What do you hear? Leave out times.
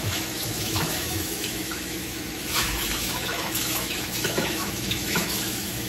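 Water running from a kitchen faucet into the sink, with scattered light clinks and knocks of dishes being handled in it.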